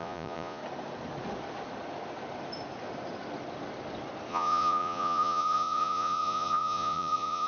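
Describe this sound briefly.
Miniature resort train running along its small-gauge track with a steady rolling noise.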